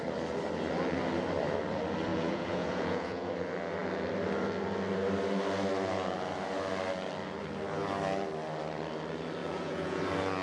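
A pack of 50cc two-stroke racing minibikes (Honda NSR50/NS50 type) buzzing around a circuit, several engines overlapping at different pitches. The pitches rise and fall as the riders accelerate, shift and brake through the corners.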